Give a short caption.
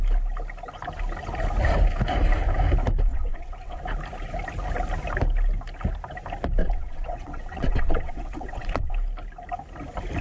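Kayak paddle strokes in calm creek water.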